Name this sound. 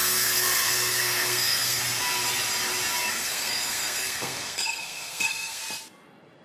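angle grinder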